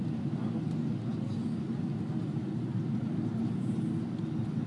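Steady low rumble of a jet airliner's engines and airflow, heard inside the passenger cabin during the descent to land.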